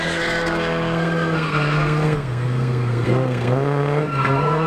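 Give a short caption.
Nissan 240SX S14 drifting: the engine is held at high revs.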